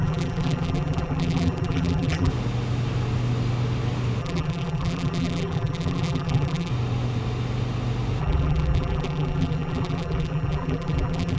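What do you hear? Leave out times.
Kawasaki Nippon Sharyo C751B metro train heard from inside the car, running at steady speed through the tunnel. Its traction motors and running gear make a loud, even, low drone.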